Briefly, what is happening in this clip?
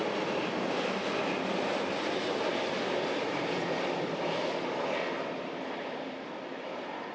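Airbus A330-223 airliner on final approach flying over.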